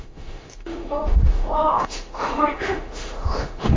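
A person's voice in a dark, quiet room, making several short high-pitched sounds that rise and fall, between about one and three seconds in.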